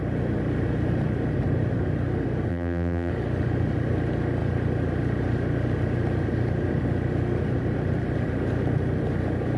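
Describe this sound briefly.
Motorcycle engine running steadily while it is ridden at an even speed.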